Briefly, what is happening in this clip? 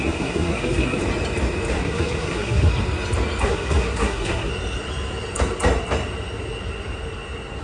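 New York City subway train running on the rails.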